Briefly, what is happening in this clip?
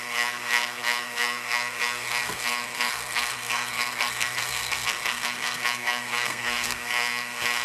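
Dremel rotary tool with a fine pointed bit running at high speed, a steady whine as it grinds sandy matrix off a fossil scallop shell.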